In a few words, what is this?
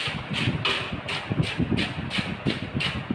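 stirring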